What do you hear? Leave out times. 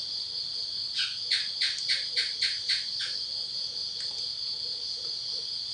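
Insects chirring steadily in a high, even drone.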